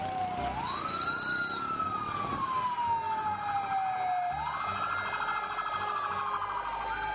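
Several fire engine sirens wailing together: the loudest rises quickly in pitch and then falls slowly, twice, with other sirens overlapping it. A faster warbling siren joins near the end.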